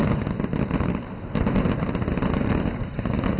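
Fireworks display bursting: a dense, continuous run of crackling and bangs from the shells, with heavier blasts at the start and about one and a half seconds in.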